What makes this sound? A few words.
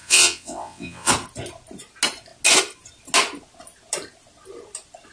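spoon and pot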